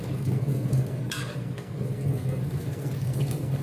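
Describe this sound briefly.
Stainless steel cooking pot simmering on a gas stove, a steady low bubbling and hum, with scattered sharp metal clinks of pot and ladle.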